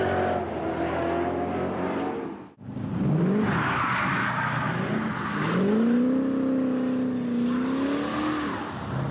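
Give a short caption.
Chevrolet LS1 V8 in a BMW E36 drift car, modified to about 600 hp, revving hard with the pitch swinging up and down again and again as the car drifts, over the screech of spinning, sliding tyres.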